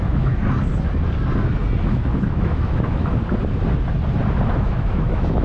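DCB catamaran powerboat under way, its engines giving a steady low rumble under heavy wind noise on the microphone.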